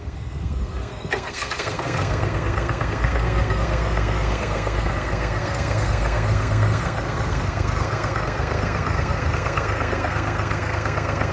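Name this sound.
engine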